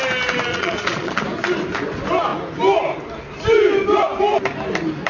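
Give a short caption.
Footballers' voices on an open pitch celebrating a converted penalty.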